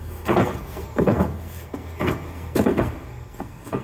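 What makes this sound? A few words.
footsteps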